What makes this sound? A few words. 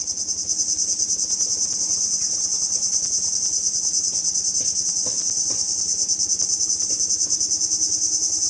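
insects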